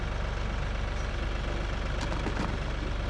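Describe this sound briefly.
Tractor engine idling steadily, with a few faint knocks of potatoes tumbling from the front-loader bucket.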